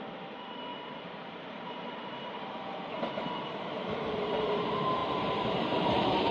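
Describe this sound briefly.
Keikyu 1000 series electric train pulling into a station, growing steadily louder as it nears.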